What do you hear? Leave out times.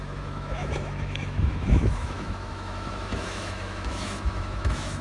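Snow brush sweeping snow off a car's hood and windshield in short hissing strokes, over a steady low hum.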